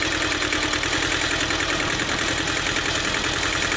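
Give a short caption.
Ford 1200 compact tractor's three-cylinder diesel engine running steadily while its hydraulics work the snowplow blade up and down.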